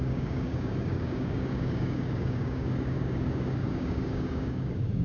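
Steady drone of a small single-engine propeller jump plane in flight, engine hum with rushing air noise. The low hum shifts slightly near the end.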